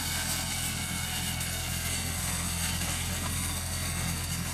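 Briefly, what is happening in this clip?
Compact tractor engine running steadily at an even speed.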